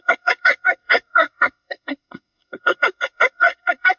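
A man's voice imitating a pack of spotted hyenas laughing: rapid, high-pitched giggling calls, about five a second, in two runs with a short break a little over two seconds in.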